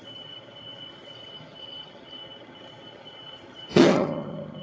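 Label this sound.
reversing alarm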